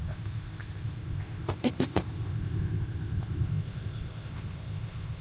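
A steady low rumble of background noise, with four quick sharp clicks about one and a half seconds in.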